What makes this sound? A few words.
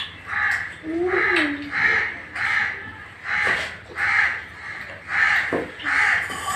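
bird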